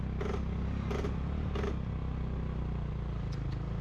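Motorcycle engine running steadily, heard on board from the pillion seat. Three short rattles come in the first two seconds.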